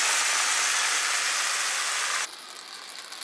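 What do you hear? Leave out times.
A 1:24 scale model tram and track-cleaning car running on garden track, their wheels and motor rattling on the rails. The rattle grows louder as they approach.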